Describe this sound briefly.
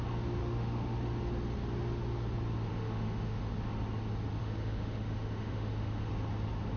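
Cessna 172's single piston engine and propeller droning steadily in flight, heard inside the cabin.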